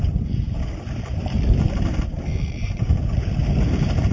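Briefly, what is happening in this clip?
Wind buffeting the microphone in an uneven low rumble, over the sea washing against a small open boat.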